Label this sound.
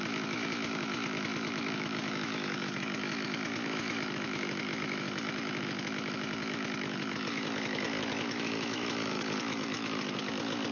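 chainsaw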